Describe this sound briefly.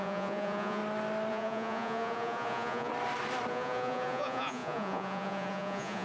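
Turbocharged Maruti Suzuki Esteem's engine heard from inside the cabin while accelerating.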